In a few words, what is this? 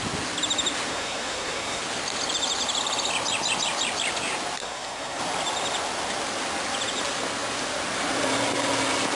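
outdoor ambience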